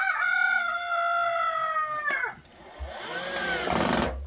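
Electric drill-driver driving screws into a wooden hive box. Its motor runs with a steady whine for about two and a half seconds, sags slightly and stops. A second, rougher run builds up and is loudest near the end.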